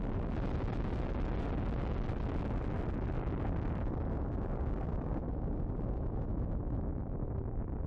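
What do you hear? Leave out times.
Loud, steady rumbling noise with no pitch or rhythm, heaviest in the low end.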